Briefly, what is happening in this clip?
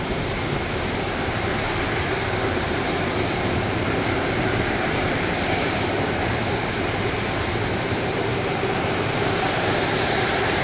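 Airbus A330-300 airliner's jet engines running at taxi power as it taxis past.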